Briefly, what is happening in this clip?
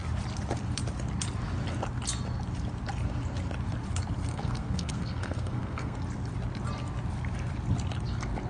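A dog licking and lapping raw egg out of a stainless steel bowl.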